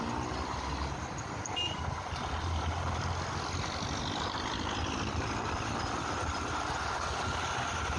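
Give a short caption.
A motorcycle running along a busy city street, its engine and the rush of air filling the sound.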